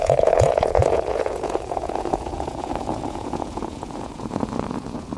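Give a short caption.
Beer poured into a glass and fizzing.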